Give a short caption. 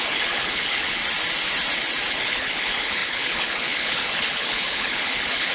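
Band sawmill running steadily as it saws a mahogany log into boards, an even, unchanging whir of motor and blade.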